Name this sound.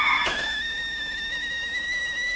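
whistle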